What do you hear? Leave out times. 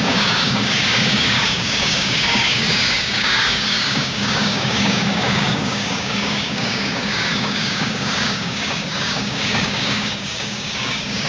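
A steam locomotive running fast, a steady, loud, dense noise of exhaust steam and wheels on the rails.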